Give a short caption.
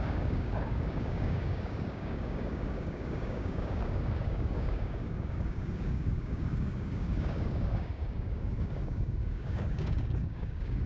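Strong wind buffeting the microphone of a hang glider's onboard camera during a low final glide: a steady, low rushing roar of airflow in a 25–30 mph wind.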